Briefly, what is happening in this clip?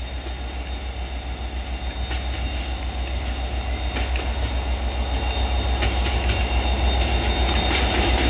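Class 57 diesel locomotive hauling passenger coaches passes close by.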